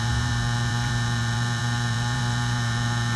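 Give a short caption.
Magnetic M155 pulse-start metal halide ballast humming steadily at mains frequency while the 400 W lamp runs up toward full brightness, with a few faint ticks.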